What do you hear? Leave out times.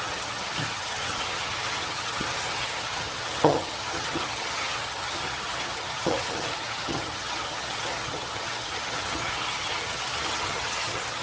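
Chicken and cauliflower frying in a pan with a steady sizzle while a spatula stirs the mixture, knocking against the pan a few times.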